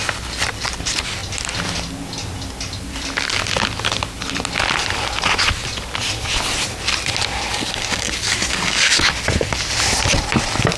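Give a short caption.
Old paper leaves of an antique book being turned by gloved hands: a run of dry rustles and small crackles.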